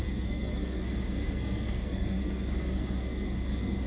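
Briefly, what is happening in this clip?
Steady low rumble and a thin steady whine of a Boeing 757-200's Rolls-Royce RB211 jet engines idling, heard from inside the passenger cabin while the aircraft is held stationary before takeoff.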